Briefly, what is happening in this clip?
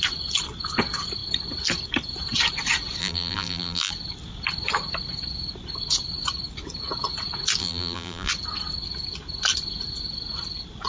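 Close-miked chewing of a mouthful of rice and vegetables.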